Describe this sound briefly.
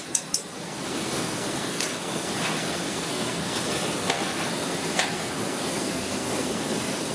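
Steady noise of a glassworks hot shop, its furnaces and oven blowers running.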